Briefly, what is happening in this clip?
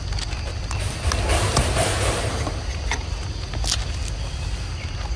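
Outdoor ambience: a low steady rumble with a handful of short, faint clicks and rustles scattered through it.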